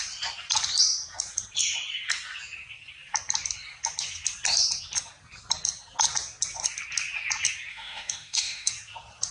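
Irregular sharp clicks and smacks from a long-tailed macaque grooming another at close range, picking through the fur with its fingers and mouth. Faint high chirping runs underneath.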